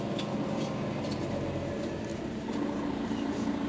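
Mercedes-Benz Citaro facelift city bus engine idling steadily while the bus stands at a stop, a low even hum.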